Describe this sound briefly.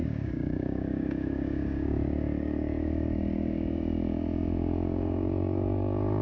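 Single-cylinder 250cc dual-sport motorcycle riding along a dirt road, heard on board: the engine pulls steadily.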